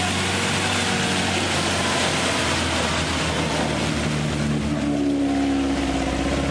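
Toyota Land Cruiser engine running hard under load while the 4WD sits bogged deep in a muddy water hole, with water churning around it; the revs lift about four and a half seconds in.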